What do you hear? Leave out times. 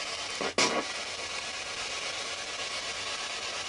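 Ghost box (spirit box) radio sweeping.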